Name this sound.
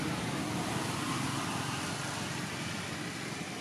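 vehicle engine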